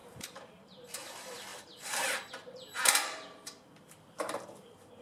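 Recoil starter being fitted back onto a small overhead-valve generator engine and fastened down: several short bursts of mechanical rattling and clicking about a second apart, the loudest about two and a half seconds in.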